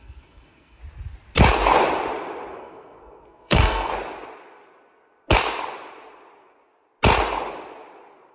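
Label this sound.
pistol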